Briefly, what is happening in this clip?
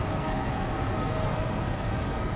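Helicopter in flight heard from inside the cabin: a loud, steady drone of engine and rotors with several steady whining tones running through it.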